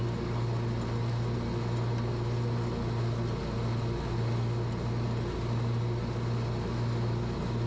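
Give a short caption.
Scag Tiger Cat zero-turn riding mower running steadily at mowing speed, a constant engine drone as it cuts and mulches leaves.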